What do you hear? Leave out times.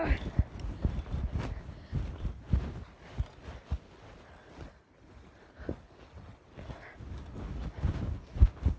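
Muffled rubbing and knocking of fabric against a phone's microphone inside a pocket, with a low rumble.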